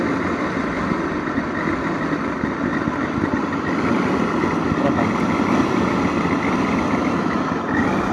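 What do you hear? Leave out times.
Corded Lidl electric lawn scarifier switched on and running with a steady, loud mechanical noise.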